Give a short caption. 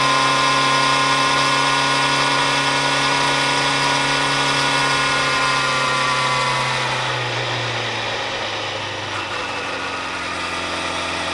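Vehicle engine heard from on board, running at a steady speed.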